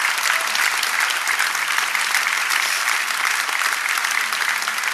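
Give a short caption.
Congregation applauding steadily.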